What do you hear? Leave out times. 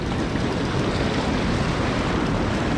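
Steady rush of fast, shallow river water pouring over rapids.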